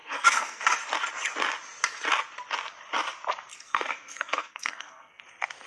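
Shaved ice with matcha powder and milk cream crunched between the teeth in big bites: a quick run of crisp crunches, about two or three a second, growing sparser and quieter near the end.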